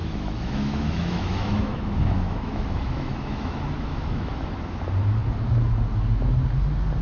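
Cars driving past on a city street: a low engine hum with tyre noise, swelling once about one to two seconds in and again about five to six seconds in.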